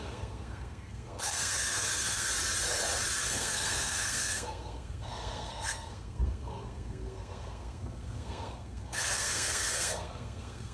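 Aerosol hairspray, a yellow can of Got2b Glued spray, being sprayed onto slicked-back hair: a hiss of about three seconds, then a second, shorter burst of about a second near the end.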